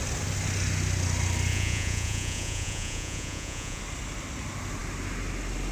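Steady low engine hum, as from a motor vehicle running, under outdoor background noise.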